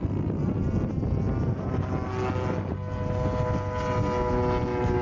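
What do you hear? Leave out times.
DLE-55cc single-cylinder two-stroke gas engine and propeller of a 27% Yak-54 RC plane running in flight.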